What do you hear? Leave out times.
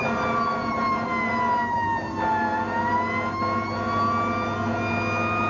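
Fire truck siren wailing.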